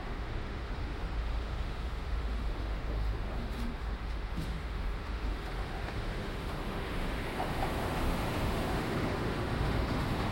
Ascolto il tuo cuore, città. I listen to your heart, city. - “Monday May 18th walk at noon in the time of covid19” Soundwalk
“Monday May 18th walk at noon in the time of covid19” Soundwalk
Chapter LXXX of Ascolto il tuo cuore, città. I listen to your heart, city.
Monday May 18th 2020. Walk all around San Salvario district, Turin, sixty nine days after (but day fifteen of Phase II and day I of Phase IIB) of emergency disposition due to the epidemic of COVID19.
Start at 11:50 a.m., end at h. 00:36 p.m. duration of recording 45’47”
The entire path is associated with a synchronized GPS track recorded in the (kml, gpx, kmz) files downloadable here: